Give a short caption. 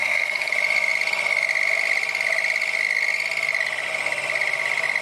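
Proxxon PD 250/e mini lathe running while a twist drill held in the tailstock chuck bores a through-hole in a spinning metal nut blank.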